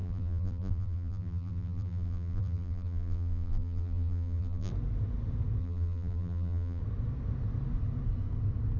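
Steady low rumble of a car heard from inside the cabin on the move, engine and road noise together. A few faint clicks sound over it, with one sharper click about four and a half seconds in.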